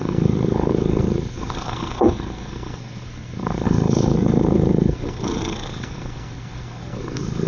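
A sleeping long-haired domestic cat purring, the purr swelling and fading in waves every three to four seconds with its breathing. A single short tap about one and a half seconds in.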